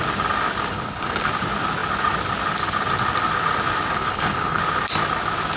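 A few small, sharp clicks and ticks of tiny metal contact pins and pliers being handled against a plastic PGA ZIF socket body, sparse at first, with the loudest click about five seconds in. A faint, steady, high whine sits underneath.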